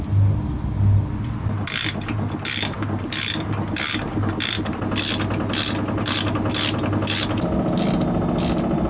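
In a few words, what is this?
ratchet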